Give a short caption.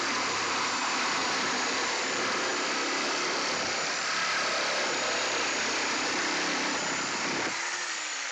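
Skil reciprocating saw fitted with a wood-cutting blade, sawing through a car's metal roof pillar with a loud, steady rasp.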